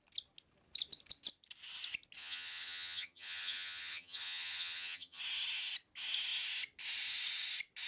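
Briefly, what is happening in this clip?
Three-week-old cockatiel chick giving harsh, hissy food-begging calls while being hand-fed. The calls come in runs of rapid pulses with brief pauses.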